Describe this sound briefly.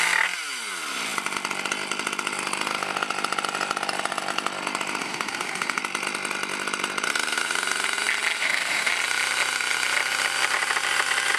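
Small two-stroke chainsaw cutting a board, held at high revs through two long cuts.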